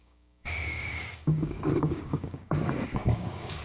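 Papers rustling, with small scattered clicks and knocks on a desk, picked up by the room microphones. The sound cuts out completely for about half a second at the start.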